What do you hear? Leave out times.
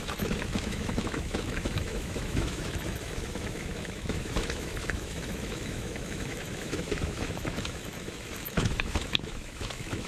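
Mountain bike rolling downhill over a rocky mule track and dry leaves: continuous tyre rumble and crackle, with frequent clicks and rattles from the bike over the stones.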